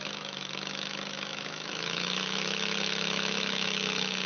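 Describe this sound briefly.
John Deere garden tractor engine working under load, pulling a weight-transfer sled along a dirt track.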